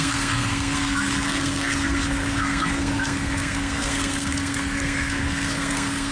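Rotating kiddie boat ride running: a steady motor hum over a low rumble of wind on the microphone, with a few faint short high calls.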